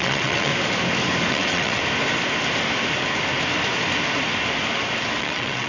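Model train running along the track: a steady rolling rumble of wheels on rails with a low motor hum, easing slightly towards the end.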